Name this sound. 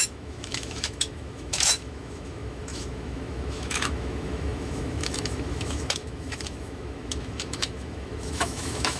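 cordless screwdriver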